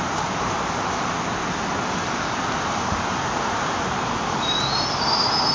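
MBTA Red Line subway train rolling into the station with a steady rumble of wheels on rail. About four and a half seconds in, a brief high squeal joins it, rising slightly in pitch.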